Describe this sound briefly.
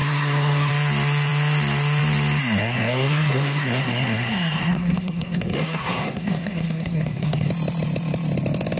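Large two-stroke Husqvarna chainsaw running at high revs, cutting through beech logs.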